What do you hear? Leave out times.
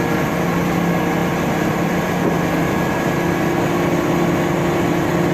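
Mobile crane's engine running steadily, a continuous even hum.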